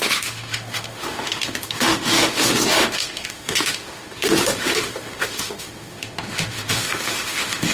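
Box cutter slicing through packing tape along the seam of a cardboard box: a string of irregular, scratchy scrapes and rips, with cardboard rustling.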